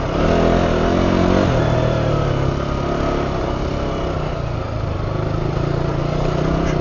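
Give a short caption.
KTM Duke 200's single-cylinder engine running steadily at low revs on a rough dirt trail.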